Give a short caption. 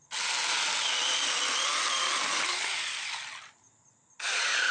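Battery-powered mini chainsaws, a 4-inch Saker and a 6-inch Alloyman, cutting in turn through a 2-inch honeysuckle branch. There are three runs of electric motor whine and chain chewing through wood, each stopping abruptly, with a short silence between them. The Alloyman's motor sounds to the owner like it is struggling a little under the load.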